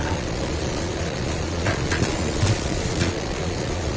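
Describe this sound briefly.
Knocks and clicks of small objects being handled on a wooden desk.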